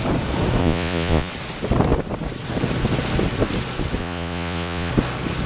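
Wind buffeting the microphone and sea water rushing past a sailboat's hull under way, over a steady low hum from the boat's engine as it motors.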